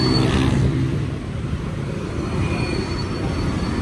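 City street traffic: a vehicle engine running close by in the first second, over a steady rumble of passing traffic.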